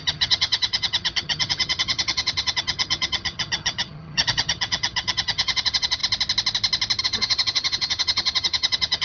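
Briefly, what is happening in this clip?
Oriental dollarbird (tengkek buto) calling.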